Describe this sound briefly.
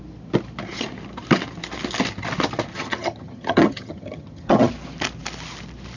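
Packaging from trading card boxes and packs crinkling and tearing as it is opened and handled, with a few sharp knocks among the rustling.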